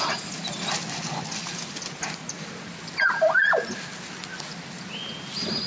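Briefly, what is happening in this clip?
Dogs whining eagerly while hunting a chipmunk: four short, falling whines.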